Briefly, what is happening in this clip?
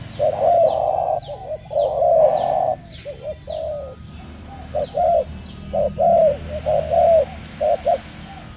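Spotted doves cooing in quick repeated phrases, two males set against each other in a cooing contest.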